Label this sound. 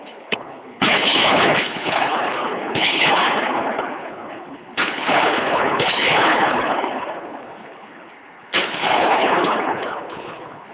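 gunshot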